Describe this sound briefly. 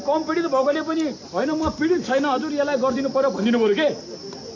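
A man speaking to a crowd in Nepali with lively, broken phrases and a couple of short pauses, over a steady high-pitched hiss.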